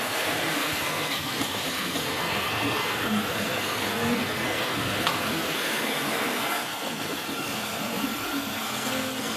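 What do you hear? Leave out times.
A cutting torch hissing steadily as it burns through steel at a car's front wheel, throwing sparks.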